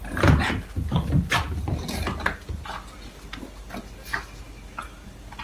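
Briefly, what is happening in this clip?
Dog licking and lapping at a squeeze pouch of bone broth.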